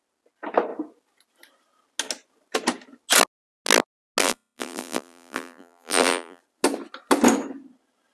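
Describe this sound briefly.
Metal hand tools and parts knocking and clinking against a Suzuki TS185 engine's crankcase during teardown on the workbench: a string of sharp taps and knocks.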